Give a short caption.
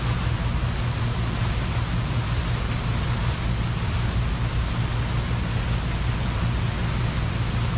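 Steady rushing and splashing of water from the jets of Buckingham Fountain, an even hiss with a strong low rumble underneath.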